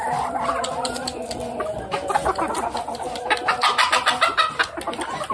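A flock of Mille Fleur and Barbu de Watermael bantam chickens clucking as they crowd in to eat treats from a hand. About three and a half seconds in comes a quick run of sharp taps, several a second, for just over a second.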